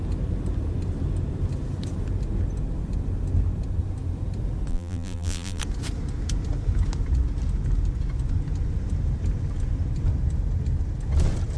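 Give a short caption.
A car driving, heard from inside the cabin: a steady low rumble of engine and road noise, with a few short clicks or knocks.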